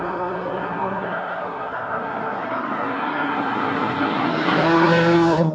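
Ferrari 365 GT 2+2's 4.4-litre V12 under acceleration, its note climbing in pitch and getting louder. The pitch drops back once, about one and a half seconds in, then climbs again. Near the end the engine sound cuts off suddenly, leaving a much quieter sound.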